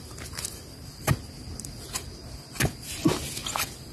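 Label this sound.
snapping twigs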